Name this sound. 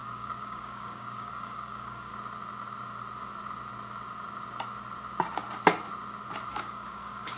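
cardboard box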